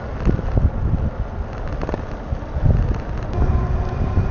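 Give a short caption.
Wind buffeting the microphone of a camera riding on a moving e-bike, with the rumble of fat tyres on pavement.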